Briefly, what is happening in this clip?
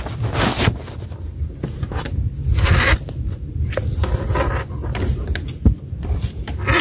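Irregular scraping and rubbing close to the microphone as a hand and rope work against the side of a wooden boat, over a steady low rumble.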